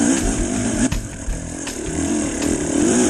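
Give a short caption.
Enduro dirt bike engine running under the rider, its pitch rising and falling again and again with the throttle as it climbs a dirt trail.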